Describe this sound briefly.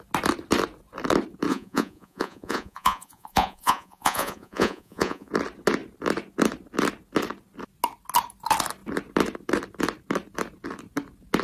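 Dry white chalk being bitten and chewed close to the microphone.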